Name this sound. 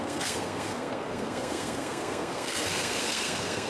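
rustling grass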